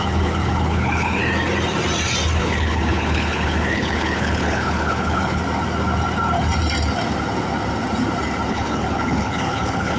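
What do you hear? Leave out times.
Tractor-driven wheat thresher running steadily with the tractor engine, a constant low hum, with a few brief louder swells.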